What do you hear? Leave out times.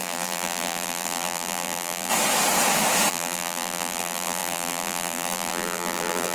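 MV-22B Osprey tiltrotor turbine engines running steadily on the flight line, a loud, even rush of turbine noise.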